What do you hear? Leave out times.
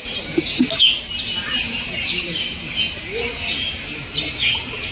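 Small birds chirping over a steady, pulsing insect trill.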